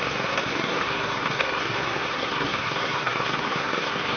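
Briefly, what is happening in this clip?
Small engine driving a roller-type sugarcane juice crusher, running steadily.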